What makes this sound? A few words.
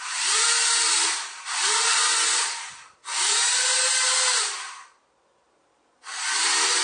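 RC car motor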